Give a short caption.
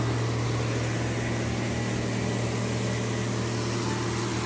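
Caterpillar CS-563C single-drum road roller's diesel engine running steadily at work, a steady engine note over a fast low pulsing.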